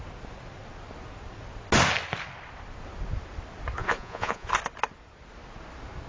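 A single rifle shot about one and a half seconds in, with a short echoing tail, followed about two seconds later by a quick run of five or six sharp clicks.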